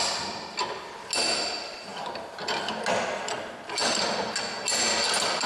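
A bench vise's steel handle clanking as it is spun to close the jaws, sliding bar knocking against its stops. About five loud metallic clanks, each ringing on, with lighter knocks between.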